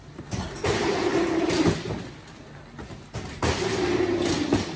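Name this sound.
roller conveyor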